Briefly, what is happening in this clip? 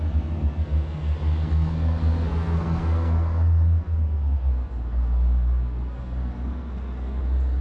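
Road traffic passing close by: several vehicles go past one after another over a low, steady engine rumble.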